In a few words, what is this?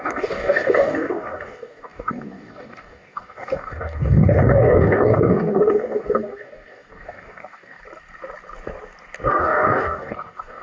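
water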